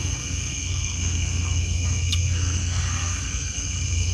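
A steady chorus of night insects such as crickets, an unbroken high-pitched trilling, over a steady low hum, with a single faint click about two seconds in.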